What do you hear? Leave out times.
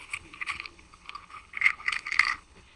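Small plastic tablet bottle being handled and opened.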